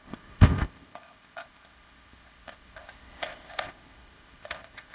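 Light scattered clicks of metal tweezers working among small parts at the back of a 3D printer's heated bed, with a single dull thump about half a second in.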